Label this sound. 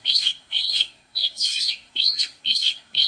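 magpie-robin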